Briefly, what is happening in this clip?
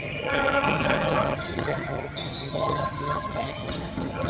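Gym basketball game sounds: a basketball bouncing on the court and sneakers squeaking, with players' voices calling out, all echoing in a large gym.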